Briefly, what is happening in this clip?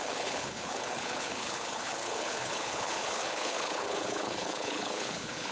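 Eurocopter EC135 twin-turbine helicopter flying directly overhead: loud, steady rotor and turbine noise.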